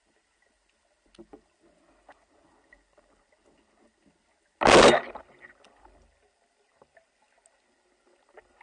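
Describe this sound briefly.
Rubber-band speargun firing underwater.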